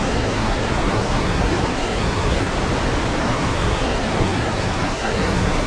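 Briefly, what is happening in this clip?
Steady, even hiss of noise spread across all pitches, unchanging throughout.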